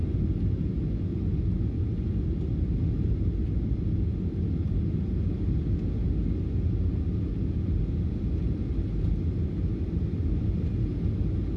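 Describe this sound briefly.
Cabin noise of a Boeing 737-800 in flight: the steady low rumble of its CFM56-7B turbofan engines and the airflow over the fuselage, heard from a window seat. It holds an even level throughout.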